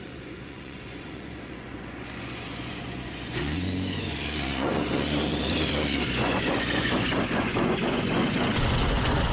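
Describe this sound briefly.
Light bush plane's engine and propeller heard from outside as it lands on a gravel river bar.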